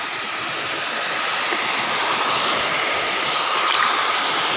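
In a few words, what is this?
seawater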